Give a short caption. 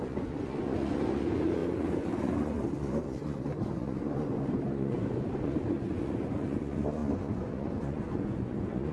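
Freight train of coal hopper cars rolling past close by, a steady noise of steel wheels running on the rails.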